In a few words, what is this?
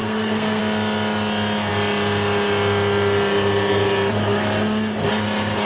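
race car engine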